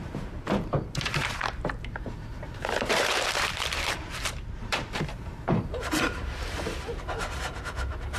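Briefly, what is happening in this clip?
Footsteps on a hard floor.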